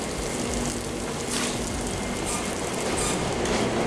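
Food sizzling on a flat-top griddle over a steady kitchen hum, with brief scrapes of a metal spatula about one and a half seconds in and again near three seconds.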